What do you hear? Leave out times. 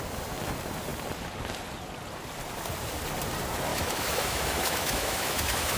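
Steady rushing of wind and propellers from an FPV drone in flight, picked up by the camera mounted on the drone.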